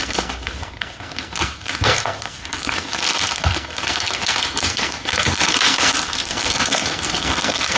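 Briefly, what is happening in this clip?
Plastic packaging crinkling and rustling as it is handled, with a plastic courier mailer being torn open. A few sharp knocks are heard along the way.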